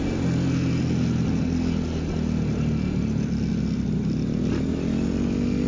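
Honda motorcycle engine running under way, heard from the rider's seat, its pitch rising gradually in the last couple of seconds as the bike speeds up.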